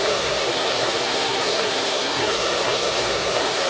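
Loud, steady rushing noise from the cooling fans of many running ASIC bitcoin miners in a mining farm.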